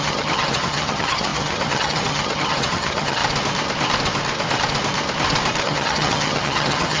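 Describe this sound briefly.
Rhythmic mechanical clatter of running machinery, a fast, even beat that grows gradually louder.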